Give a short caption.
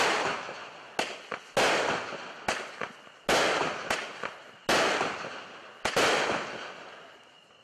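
200-gram consumer firework cake (Magnus Fireworks TMI) firing shot after shot.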